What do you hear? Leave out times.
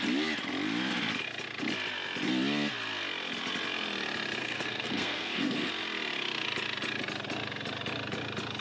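KTM XC 300 TBI single-cylinder two-stroke dirt bike engine, revved up and down in short bursts of throttle as it is ridden slowly over rough, technical ground.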